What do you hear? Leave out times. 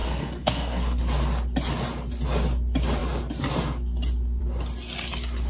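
Wire whisk stirring dry flour in a large mixing bowl: repeated swishing strokes with the wires scraping and tapping against the bowl, blending the dry ingredients and breaking up lumps.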